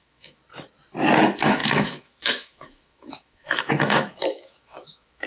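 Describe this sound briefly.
Small plastic wireless-mic transmitters and receiver handled and set down on a wooden tabletop: scattered clicks and knocks with short sliding scrapes.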